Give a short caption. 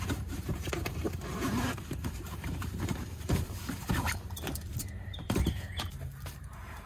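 Strap buckles and clips of a hammock-style fabric dog seat cover clicking and knocking as it is fastened around a pickup truck's rear headrests and seat.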